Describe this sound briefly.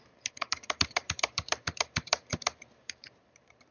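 Typing on a computer keyboard: a fast run of short keystrokes, numbers entered one after another with Enter presses.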